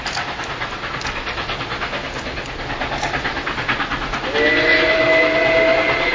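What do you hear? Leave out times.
Steam locomotive Nickel Plate Road 2-8-4 Berkshire No. 765 running with a steady rushing noise.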